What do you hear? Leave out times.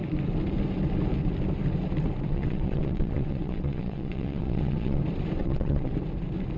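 Steady low rush of wind on the microphone of a mountain bike being ridden fast, mixed with the rattle of the bike over a rough trail.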